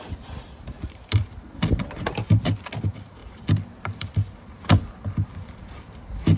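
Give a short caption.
Gloved hands and a metal hive tool working inside an empty wooden hive box: irregular knocks, clicks and low thuds.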